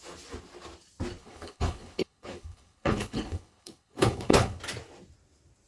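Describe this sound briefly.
A series of irregular knocks, bumps and scuffs.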